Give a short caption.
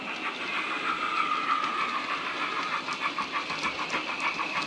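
Hornby Large Prairie model's DCC sound decoder playing steam-engine chuffs through a small sugarcube speaker under the chimney: a quick, even chuff rhythm as the locomotive runs past with its coaches.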